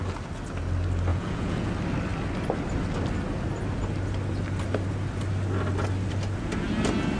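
Wind rumbling on the microphone over a low, steady engine hum that drops out for short moments now and then, with a few faint ticks.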